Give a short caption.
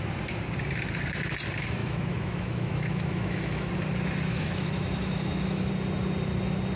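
A motor vehicle's engine runs as a low drone in the background.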